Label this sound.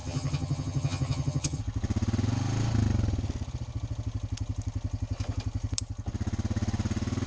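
ATV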